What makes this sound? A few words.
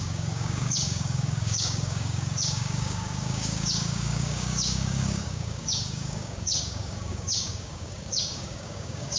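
bird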